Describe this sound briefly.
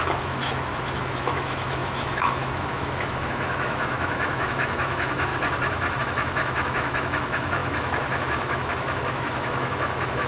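Boxer bitch in labour panting steadily and rapidly through her open mouth.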